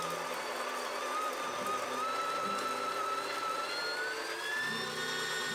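DeLonghi Dedica KG521 conical burr grinder running, a steady motor whine that climbs in pitch about three and a half seconds in.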